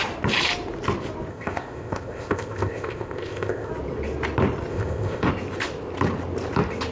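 Basketball bouncing on concrete during dribbling, a string of sharp, irregularly spaced thuds, with sneaker footsteps scuffing between them.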